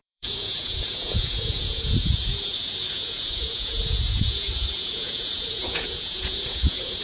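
Steady, high-pitched drone of a summer insect chorus, an even hiss that runs on without a break.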